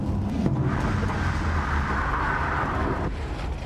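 Drift car's engine running under load with tyre noise as it slides, the tyres sounding from about a second in until a little past three seconds. Near the end the engine falls away: the car stalls mid-drift.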